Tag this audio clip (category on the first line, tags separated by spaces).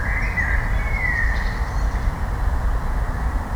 Soundscapes > Nature
raspberry-pi natural-soundscape nature field-recording alice-holt-forest phenological-recording meadow